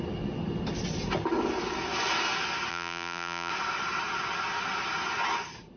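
Push-button toilet flushing: a low rush of water, joined about a second in by a louder, higher hissing rush that dies away just before the end.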